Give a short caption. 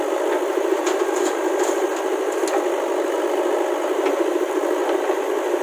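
JCB 3DX backhoe loader's diesel engine running steadily while it works the backhoe arm, swinging a bucket of mud over a tractor trolley.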